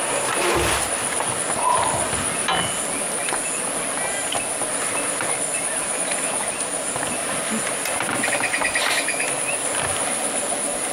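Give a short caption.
A steady high-pitched chirring of crickets or other insects. Scattered short sharp clicks and light splashes sound over it.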